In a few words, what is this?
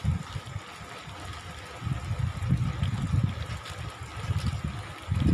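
wind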